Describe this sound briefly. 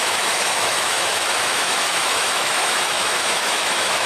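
Steady rushing of a waterfall.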